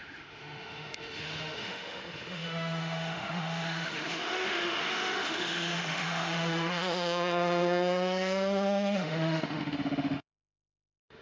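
Hyundai i20 R5 rally car's turbocharged four-cylinder engine at full throttle, growing louder as it approaches and rising in pitch, with a drop in pitch about nine seconds in. The sound cuts off abruptly just after, and a fainter engine follows after a brief silence.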